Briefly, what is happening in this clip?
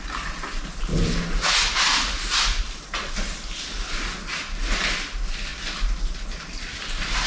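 Water pouring from a watering can onto the soil of potted caladiums, in several separate pours with short pauses between as it moves from pot to pot.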